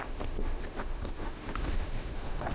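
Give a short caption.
A person chewing a crumbly butter cookie with the mouth closed: a scatter of small crunches and clicks.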